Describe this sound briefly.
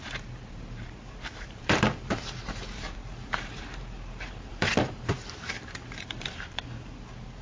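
Plastic-packaged rubber stamp sets being handled: a few short crinkles and knocks, about four clear ones spread over the stretch, with quiet between them.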